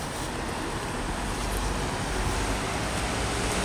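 Steady street traffic noise: an even rush of road vehicles with a low rumble.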